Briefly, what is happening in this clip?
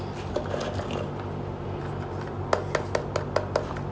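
Small hard-plastic toy water dispenser handled and set down.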